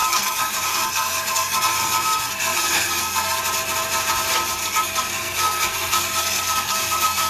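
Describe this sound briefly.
Table saw running with its blade cutting into a teak post that a hand drill turns on a table-saw lathe jig: a steady high whine with scratchy cutting noise.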